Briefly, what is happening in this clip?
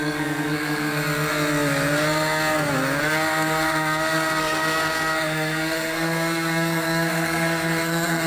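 Twin ASP .52 two-stroke glow engines of an RC model plane running together at close range.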